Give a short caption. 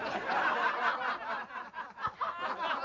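Several people laughing and chuckling in a dense, choppy stretch of laughter.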